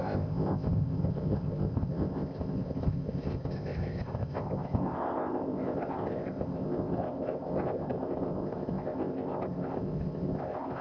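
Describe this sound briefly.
Wind buffeting the phone's microphone: a loud, steady low rumble with no breaks.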